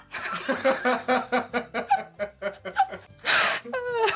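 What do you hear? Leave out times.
A woman laughing hard.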